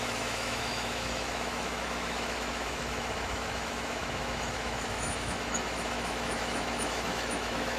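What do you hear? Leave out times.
Heavy diesel machinery running steadily: a Komatsu PC130 hydraulic excavator at work loading seed-potato bulk bags, with tractor engines running as well.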